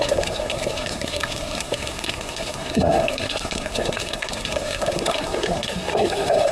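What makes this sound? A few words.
water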